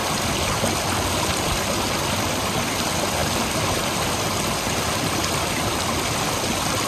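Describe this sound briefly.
Shallow rocky mountain brook running steadily over and between stones, a continuous rushing and splashing of water.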